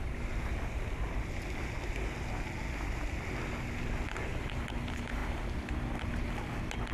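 Wind on the microphone over a steady low hum, with a run of sharp clicks through the second half.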